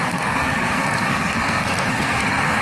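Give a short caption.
Propane weed-burner torch running at full flame, a loud steady rush with a slowly wavering tone.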